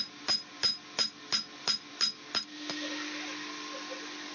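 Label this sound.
hammer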